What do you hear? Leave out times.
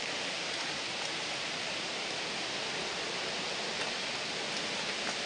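Steady hiss of falling water.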